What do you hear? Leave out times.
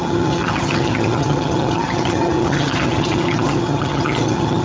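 A spatula folding boiled potato cubes into a mayonnaise dressing in a stainless steel bowl: irregular soft scrapes and clicks of the spatula in the food and against the metal. A steady low hum runs underneath.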